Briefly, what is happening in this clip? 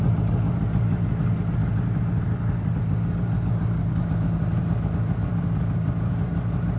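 Snowmobile engine idling steadily close by.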